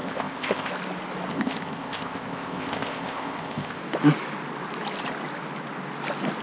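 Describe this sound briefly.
Kayak paddle strokes dipping and splashing in calm river water, with a few short, light knocks.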